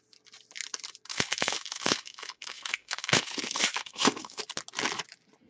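Plastic wrapper of a pack of Upper Deck hockey cards being torn open and crumpled by hand: dense crinkling from about a second in, stopping a little after five seconds.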